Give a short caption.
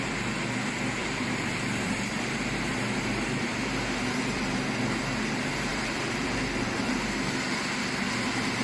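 Small air-cooled engines of two remote-controlled ride-on power trowels running steadily as the machines work across a concrete floor.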